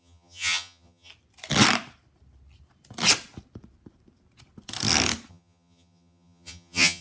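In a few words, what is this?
duct tape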